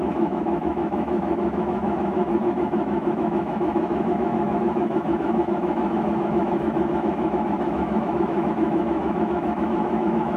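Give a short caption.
Hotpoint top-load washing machine spinning its empty drum in spin test mode, with a steady roar from failed tub bearings.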